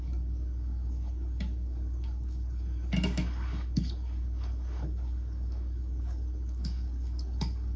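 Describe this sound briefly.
Fork and spoon clinking and scraping against a plate of chow mein, with eating noises, over a steady low hum.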